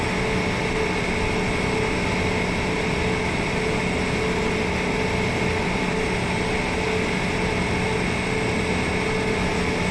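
Steady machinery hum of an elevator landing while a car is called, with a faint steady tone under an even hiss. Near the end comes a brief swish as the car arrives and its doors begin to open.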